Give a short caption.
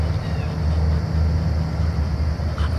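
Dogs playing rough together.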